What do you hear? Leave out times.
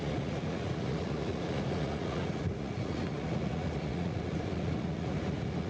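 Steady cabin noise of a jet airliner on descent, heard from a window seat beside the underwing turbofan engine: engine and rushing airflow blending into an even, dense low rumble that does not change.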